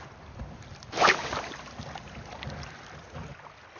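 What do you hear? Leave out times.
Shallow seawater lapping and wind around a wading angler.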